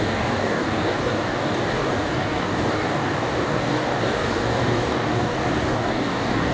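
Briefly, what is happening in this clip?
Long-wand bottled-gas torch burning with its flame wide open, a steady even rushing hiss that holds level without a break.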